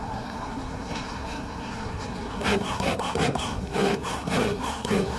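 Bee smoker being lit and stoked with dry grass until it pours thick smoke. After a quiet start, from about two and a half seconds in there is a string of short rubbing strokes, several a second.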